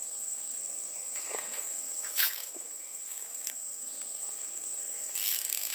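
Insects calling in one steady high-pitched tone, with a short sharp noise about two and a half seconds in and a longer, louder noise near the end.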